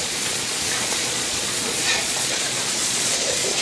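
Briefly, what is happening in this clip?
Shrimp in garlic butter and steaks sizzling on a flat-top griddle, a steady hiss.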